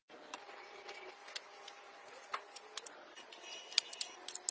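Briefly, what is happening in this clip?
Scattered light clicks and taps as hands open and handle the hinged panels of a homemade miniature excavator.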